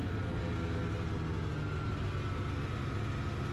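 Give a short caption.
Taiga Varyag 550 snowmobile's two-stroke twin engine running while riding, its pitch rising and falling with the throttle.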